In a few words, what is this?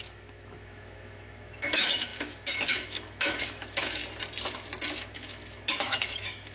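saucepan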